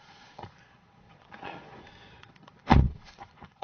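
Soft rustling of a person shifting on a car's rear seat, then a single dull thump about three seconds in as his body or legs knock against the seat and seatback while he settles in.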